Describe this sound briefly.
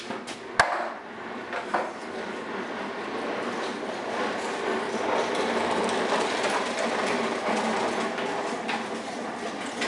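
A few sharp knocks.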